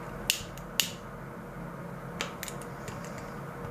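Sharp clicks of a pocket lighter being struck to burn and seal the end of a polypropylene cord: two about half a second apart near the start, two fainter ones about two and a half seconds in.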